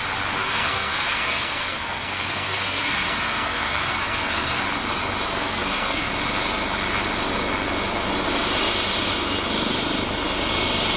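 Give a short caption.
Helicopter turbine engine and rotor running loud and steady through a takeoff.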